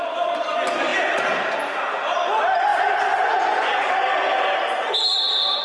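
Futsal play on a wooden sports-hall floor: the ball thudding and bouncing, with players' voices calling out over it. A high, steady tone starts about five seconds in.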